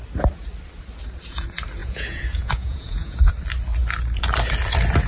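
Plastic sleeve pages of a trading-card binder being handled and turned. There are a few sharp clicks near the start, a soft thump, then a crinkling rustle of the plastic near the end.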